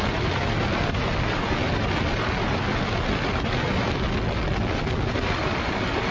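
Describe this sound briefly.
Steady in-flight noise of a motorized hang-glider trike: wind rushing over the microphone, with the engine and pusher propeller running steadily underneath.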